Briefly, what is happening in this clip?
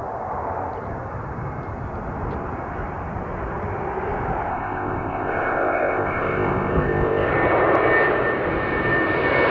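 Airbus A320-family twinjet on final approach with gear down, flying low overhead. Its jet engine noise builds to a peak.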